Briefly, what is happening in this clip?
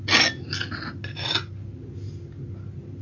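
A steel spoon scraping and clinking against the bowls as it scoops flour from a steel bowl into a ceramic bowl of ghee. The sounds come in a few short bursts.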